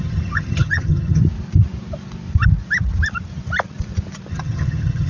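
Grey francolin giving about ten soft, short, rising squeaky notes, in loose groups, over a low rumble.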